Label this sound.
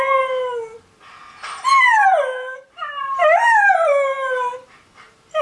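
dog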